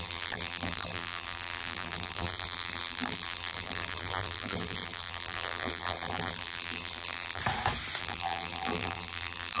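Crab legs and garlic sizzling steadily in a hot skillet while a wooden spoon stirs them, with short knocks of the spoon against the pan now and then.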